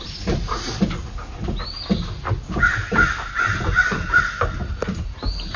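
Wild birds calling: a high, arching note repeated about every two seconds, and a quicker run of five or six lower notes in the middle. Light knocks and clicks are scattered throughout.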